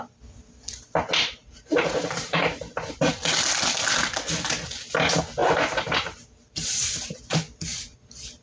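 A tarot deck being shuffled by hand: irregular flicks and slaps of card stock, with a denser run of shuffling in the middle and a shorter one near the end.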